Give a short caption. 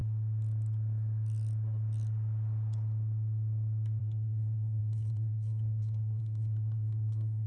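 Steady low 109 Hz sine test tone played through an MBL 101 E Radialstrahler's midrange 'melon' driver, with scattered light metallic clicks from a 3 mm hex socket wrench. The wrench is tightening the driver's mounting screws while the tone plays, to centre the voice coil so that it stops buzzing.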